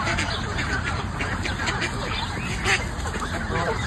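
A flock of Canada geese and ducks calling: many short calls overlapping one another, over a steady low rumble.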